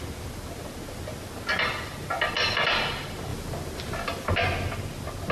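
Steel parts of a Brinly sleeve hitch plow clinking and knocking together in four short bunches as the plow beam is fitted against the plow bottom.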